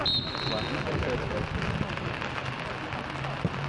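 Referee's whistle, one short blast, signalling a penalty kick to be taken; about three seconds later a single sharp thud of a boot striking the soccer ball.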